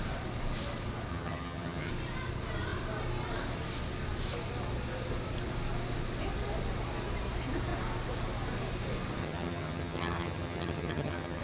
忠孝黃昏市場, Zhongli Dist. - walking through the traditional market
Traditional market, traffic sound
Zhongli District, Taoyuan City, Taiwan, 1 August